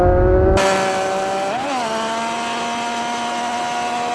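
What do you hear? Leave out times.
Sport motorcycle engine running at high, steady revs, a whine that creeps slightly up in pitch.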